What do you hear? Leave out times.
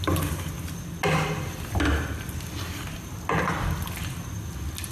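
A wooden spoon stirring a wet mix of minced meat, chickpeas and chopped vegetables in a pot.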